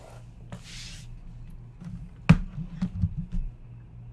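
Hands on a desk: a brief swish of something sliding across a rubber playmat, then a sharp thump and a few soft knocks as a computer keyboard is set down on the mat.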